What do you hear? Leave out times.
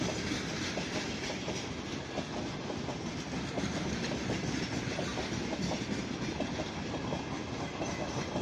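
Freight train of loaded open-top wagons rolling past, steel wheels clattering over the rail joints in a steady, loud rumble.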